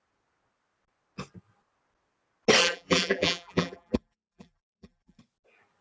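A woman coughing into her hand: a short sound about one and a half seconds in, then a run of about five coughs close together, followed by a few faint clicks.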